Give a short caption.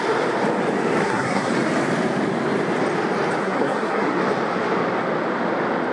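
Amusement park roller coaster train running along its track, a loud steady rumble of wheels with a few faint squeals.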